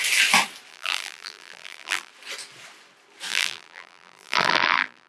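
Clear plastic bag crinkling and rustling in irregular bursts as it is pulled off a stand mixer, with one short, much louder burst of noise about four seconds in.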